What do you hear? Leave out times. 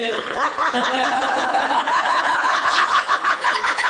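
Several family members laughing together, their voices overlapping in quick, pulsing laughs.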